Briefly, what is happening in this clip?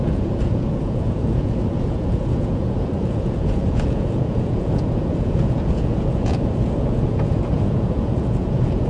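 Steady road rumble of a car driving on a snow-covered road, tyre and engine noise, with scattered faint ticks.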